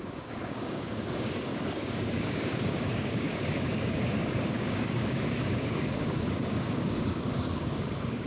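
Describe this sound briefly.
Waves breaking on a lake shore in choppy water, with wind buffeting the microphone.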